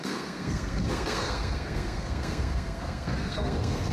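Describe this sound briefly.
A squash rally.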